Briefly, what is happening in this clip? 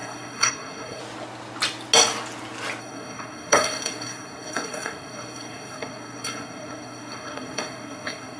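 Close-up mouth sounds of a person chewing and eating black bean sauce rice: a scatter of short wet clicks and smacks.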